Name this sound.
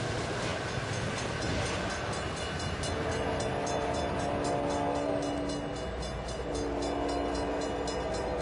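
train horn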